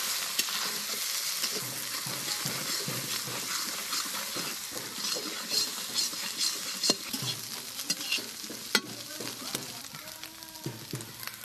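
Eggs sizzling in hot oil in an aluminium kadai while a metal spatula scrapes and stirs them into a scramble, with frequent small scrapes and taps against the pan; the sizzle fades near the end.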